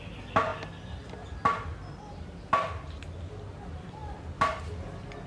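Four sharp knocks, roughly a second apart with a longer pause before the last, each with a brief ringing tail, over a steady low rumble.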